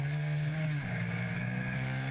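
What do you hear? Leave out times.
Off-road buggy engine running hard on the move, its revs dipping and climbing again several times, over a steady rush of wind and tyre noise.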